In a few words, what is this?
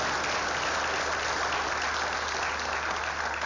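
audience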